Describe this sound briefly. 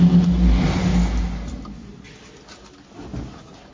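Ford flathead V8 of a 1941 Ford fire truck idling steadily.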